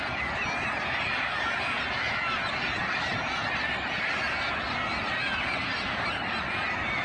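Dense chorus of a large flock of waterbirds, mostly gulls, calling at once: many short overlapping calls with no pauses, at a steady level.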